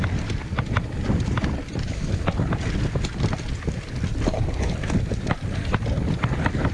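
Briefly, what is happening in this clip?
Wind buffeting the microphone of a camera on a moving mountain bike on a dirt trail, a steady low rumble, mixed with tyre roll over the ground and frequent rattling clicks and knocks from the bike over bumps.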